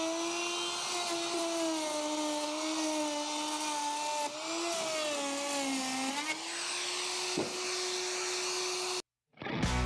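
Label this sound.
orbital sander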